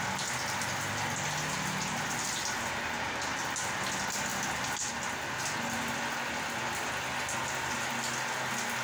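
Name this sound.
rain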